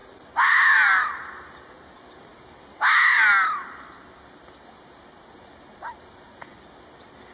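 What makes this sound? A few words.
fox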